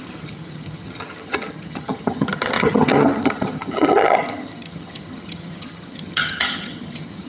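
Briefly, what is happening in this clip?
Mechanical Hermle 130-020 mantel clock movement ticking steadily.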